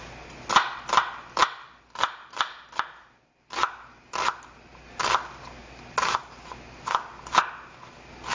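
Chef's knife chopping an onion on a cutting board: a dozen or so sharp knocks of the blade on the board, irregularly spaced at roughly one every half second.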